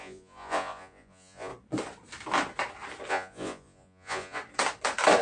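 Latex modelling balloons being handled and fitted together, rubbing and squeaking against each other in irregular bursts that grow busier and louder over the last couple of seconds.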